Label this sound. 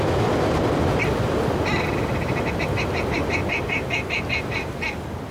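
ocean waves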